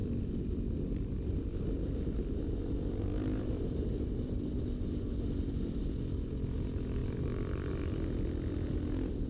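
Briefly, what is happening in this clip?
Single-cylinder four-stroke dual-sport motorcycle engine heard on board while riding, its pitch rising and falling repeatedly as the rider accelerates and eases off through the bends.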